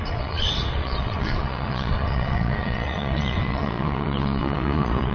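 Outdoor ambience: small birds chirping now and then over a steady low background noise.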